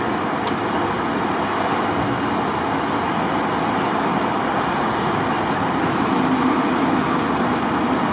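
Steady highway traffic noise, an even rushing hiss with no single vehicle standing out.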